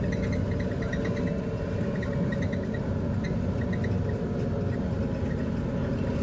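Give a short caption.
Rubber-tyred Crystal Mover LRT train running along its concrete guideway, heard from inside the car: a steady low rumble of tyres and running gear with faint steady whining tones from the drive.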